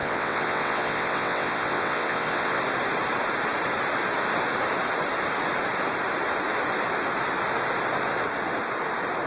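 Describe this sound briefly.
Steady rush of wind over the camera microphone on a moving Yamaha WR250X motorcycle, with no clear engine note standing out.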